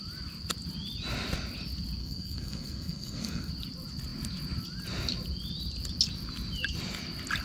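Insects chirring in one steady high-pitched tone, with a few faint clicks and small splashes from hands working a fish out of a fine gill net in the water.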